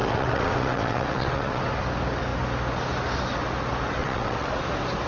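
Scania 660 S V8 truck's 16-litre V8 diesel engine idling steadily.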